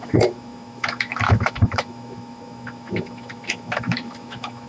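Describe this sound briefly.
Computer keyboard typing: irregular runs of keystrokes with short pauses between them, over a faint steady hum.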